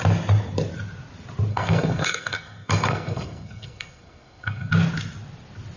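A bare router circuit board being handled and set down on a hard workbench while a DC power lead is fitted to its jack: four short bouts of knocks and clatters, the loudest about five seconds in.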